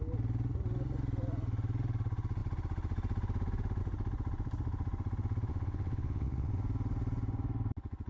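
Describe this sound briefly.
A vehicle's engine running steadily on the move, with road noise.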